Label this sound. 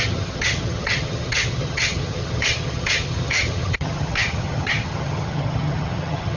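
knocking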